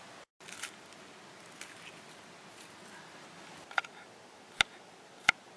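Soft rustles of papery garlic skins being handled, then sharp knocks of a knife cutting through garlic cloves onto a wooden cutting board, a few in the last two seconds with the last two the loudest, over a faint steady hiss.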